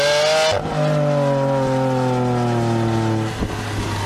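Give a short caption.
Lamborghini Aventador's V12 engine, heard from inside the cabin, revving up under acceleration again and again with an abrupt drop in pitch at each gear change. Between pulls the pitch falls away as the car slows.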